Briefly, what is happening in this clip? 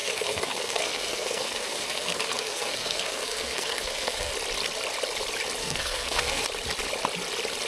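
Filtered water trickling in a steady stream from a squeezed Katadyn soft-flask filter into a plastic Nalgene bottle.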